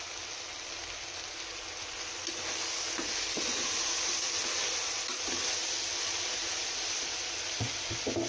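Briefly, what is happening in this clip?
Mixed vegetables sizzling in oil in an aluminium pressure cooker as they are stirred with a ladle.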